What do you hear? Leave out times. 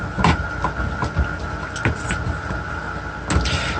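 Irregular clicks and knocks of small plastic and metal parts being handled and fitted as a cassette tape deck is reassembled.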